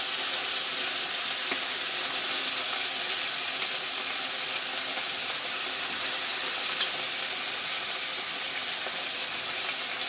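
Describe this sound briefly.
Chopped vegetables and green chillies frying in hot oil in a kadhai, a steady sizzle.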